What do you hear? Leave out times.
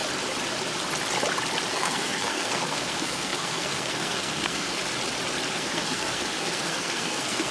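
A shallow stream flows over rocks with a steady rush of water. A few brief splashes and clicks come from hands working eggs and vegetables in the water.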